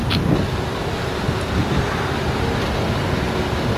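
Power liftgate of a 2018 Jeep Grand Cherokee lowering under its electric motor: a faint, steady motor hum, with a short tick just after the start.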